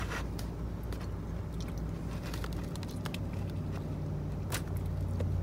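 Steady low hum inside a parked car's cabin that grows a little stronger in the second half, with scattered small clicks and crackles from eating and handling the food.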